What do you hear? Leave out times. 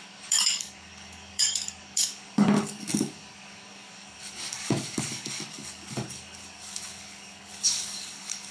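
Metal spoon clinking and scraping against ceramic bowls as grated cheese is scraped out and spread over the salad: sharp, irregular clinks.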